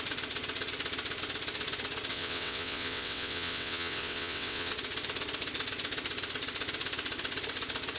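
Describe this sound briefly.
Stuart 4A model steam engine running steadily under load, driving a generator: a fast, even beat of exhaust chuffs with steam hiss.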